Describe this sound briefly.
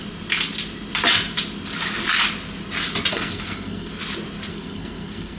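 Irregular clicks, taps and scrapes of a chef's knife and an onion against a plastic cutting board as the onion is peeled with the knife.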